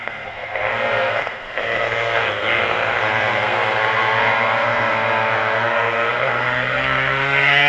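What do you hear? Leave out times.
Twin McCulloch 87 cc (5.3 cu in) two-stroke kart engines running at race speed. Their pitch falls several times as the throttle is lifted for corners.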